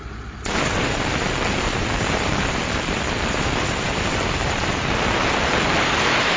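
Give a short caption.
Air hissing out of an off-road tyre through an ARB tyre deflator on the valve stem, the tyre being aired down.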